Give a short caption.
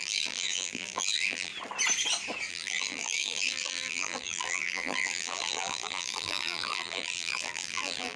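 A backyard flock of country chickens, including black Kadaknath birds, clucking and peeping continuously as they feed together.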